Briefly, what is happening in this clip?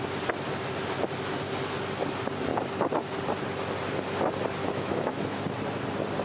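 Tow boat's engine running steadily at speed, a constant drone, under heavy wind buffeting on the microphone and the rush of the boat's wake.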